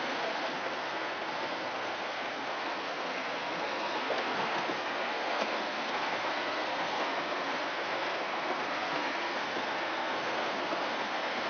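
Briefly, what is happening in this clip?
Shallow river water flowing over a gravel bed.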